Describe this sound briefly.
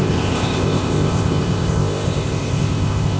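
Street traffic: a steady low rumble of motorbike and car engines going by.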